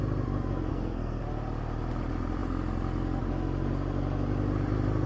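Honda CBR600F2 motorcycle's inline-four engine running steadily as the bike rides along, with no revving.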